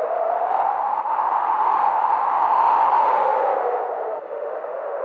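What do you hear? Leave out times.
Ambient drone closing a psychedelic rock track: a hazy, swirling wash of sound with no clear notes or beat. It swells.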